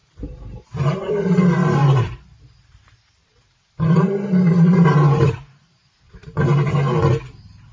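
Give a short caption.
Lion roaring: a series of deep, loud roars with short pauses between, the later ones shorter.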